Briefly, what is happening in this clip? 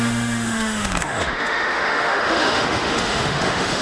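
RC model airplane's motor and propeller running at a steady pitch, with wind rushing over the onboard camera's microphone.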